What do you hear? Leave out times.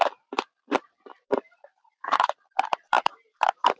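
A person biting and chewing crunchy food.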